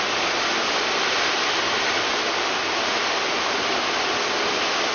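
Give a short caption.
Battery of stage firework fountains arranged in a ring, spraying sparks with a steady, even hiss.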